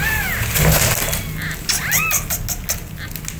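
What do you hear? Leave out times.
Newborn kittens mewing: several short, high-pitched mews that rise and fall.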